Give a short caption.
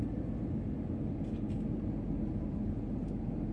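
Steady cabin noise of an airliner on approach, the underwing turbofan engine's roar heard through the cabin, with a steady low hum and a few faint light ticks.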